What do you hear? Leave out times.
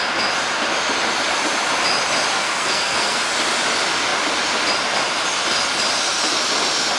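E7 series Shinkansen trainset running slowly into the depot: a steady rolling noise of wheels on rail, with a faint held squeal and short, high wheel squeaks that come again and again.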